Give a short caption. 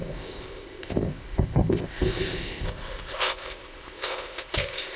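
Pliers and steel spring wire handled on a metal workbench: light scrapes and small knocks.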